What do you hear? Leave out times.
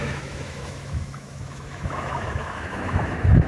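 Small waves washing up a sandy beach and drawing back.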